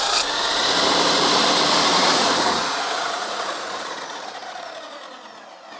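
Bench grinder's abrasive wheel grinding an axe edge with a steady rasping hiss. Over the last few seconds the grinder winds down with a falling whine and fades away, as the axe comes off the wheel and the motor is switched off.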